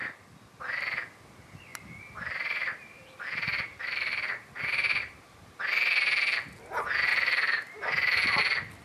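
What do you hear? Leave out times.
Green water frog croaking: a run of short repeated croaks.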